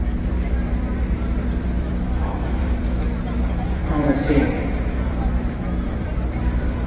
Taipei, Taiwan - Protest against nuclear power
Protest against nuclear power, Zoom H4n+ Soundman OKM II
26 May 2013, ~15:00